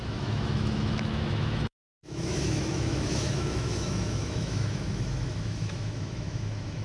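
Car engine and road noise heard from inside the cabin while driving, with a steady low hum. The sound drops out briefly about two seconds in, then carries on.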